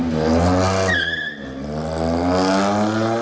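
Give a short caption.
Volkswagen Polo GT engine and exhaust under hard acceleration.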